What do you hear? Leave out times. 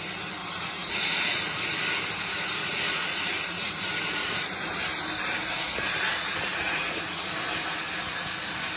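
Plasma cutter cutting steel bar stock: a steady high hiss of the air-driven cutting arc, running without a break.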